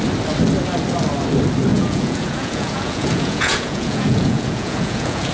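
A golf club strikes a ball once, a single sharp crack about two-thirds of the way in, over a steady rushing background noise.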